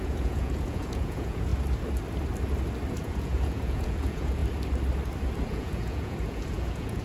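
Steady rain falling on a street, with scattered drop ticks and a low rumble underneath. It stops suddenly near the end.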